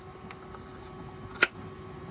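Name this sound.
cutting board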